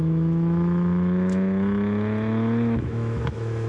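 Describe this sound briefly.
Nissan Skyline R34 GT-R's RB26DETT twin-turbo straight-six on a custom 3-inch exhaust, driven hard.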